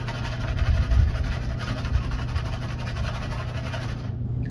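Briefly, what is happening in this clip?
Muddy water sloshing and splashing as a classifier screen full of gravel is swished through a water-filled gold pan, water pouring back through the screen while the paydirt is classified.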